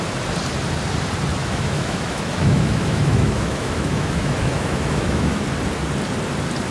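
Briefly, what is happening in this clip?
Steady rushing noise of rain and wind in stormy weather.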